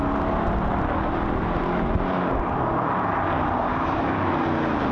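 Car engine and exhaust running loud and steady under way, its pitch sagging at the start and rising and falling again about four seconds in as the throttle changes.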